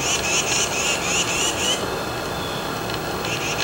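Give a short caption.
A small animal chirping.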